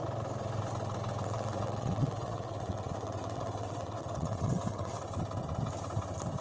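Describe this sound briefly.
Tractor engine running steadily at an even speed, with a few short low thumps.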